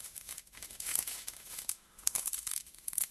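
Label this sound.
card pack wrapper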